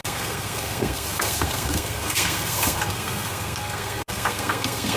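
Tomra reverse vending machine for cans and bottles running with a steady low hum, with scattered clicks and light knocks from its intake mechanism.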